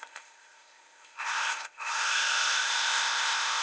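Electric sewing machine running as it stitches two fabric strips together: a short burst about one and a half seconds in, a brief stop, then a longer steady run.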